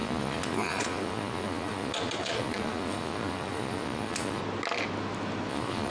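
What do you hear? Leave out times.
Small clicks and taps of fishing tackle and hand tools being handled on a worktable.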